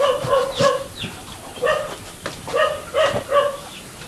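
High-pitched whimpering: runs of short cries, each held at one pitch, several in the first second and another cluster in the second half.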